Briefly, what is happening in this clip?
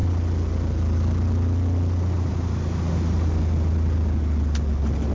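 Barrows Bearhawk's piston engine and propeller running at low power through touchdown and the rollout on a grass strip, heard inside the cabin.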